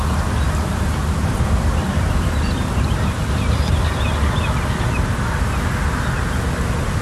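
Steady low wind rumble on the microphone at the water's edge, with a few faint, short, high bird chirps in the distance.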